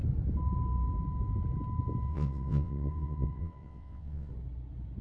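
Dodge Challenger V6 engine running hard under throttle with a low rumble, falling off to a quieter run a little over halfway through. A steady high tone sounds alongside for about three and a half seconds, with two short clicks in the middle.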